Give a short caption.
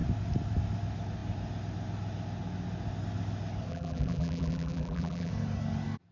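Old Ford pickup truck's engine running steadily while the truck sits in deep muddy water.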